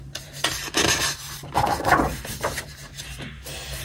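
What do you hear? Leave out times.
Pages of a large colouring book being turned by hand: a few soft papery swishes as sheets are flipped over and rubbed flat.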